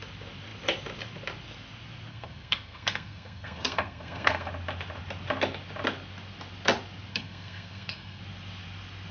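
Screwdriver clicking and small metal screws and parts clinking at irregular moments as cross-head screws are undone under a motorcycle's rear tail section, over a low steady hum.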